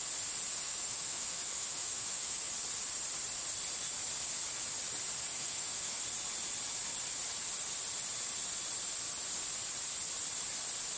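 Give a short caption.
Corded electric drill running steadily with an engine valve chucked in it, 80-grit sandpaper held against the spinning valve to clean the carbon off. It makes a loud, even high hiss with a faint motor whine under it.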